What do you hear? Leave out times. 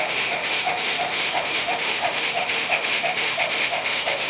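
Model freight cars rolling steadily along the track, their metal wheels giving a continuous run of rapid clicks and rail noise.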